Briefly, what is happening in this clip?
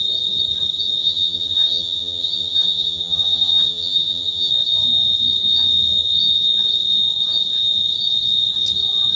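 A steady, unbroken high-pitched trill or whine, one even tone, with faint soft clicks and rustling beneath it.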